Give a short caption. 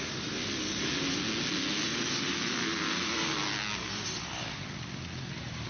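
A pack of motocross dirt bikes racing past, several engines revving hard together.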